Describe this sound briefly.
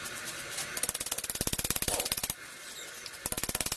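Small two-stroke pocket bike engine on a motorized bicycle running, its rapid firing coming and going in uneven spells, louder and quieter by turns.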